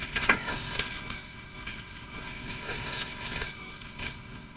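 Irregular light clicks and scratches on a hard surface, thick for about four seconds and thinning out near the end.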